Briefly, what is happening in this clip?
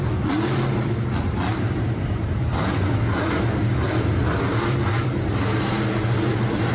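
Monster truck engine running hard and revving, its pitch rising and falling over the whole stretch.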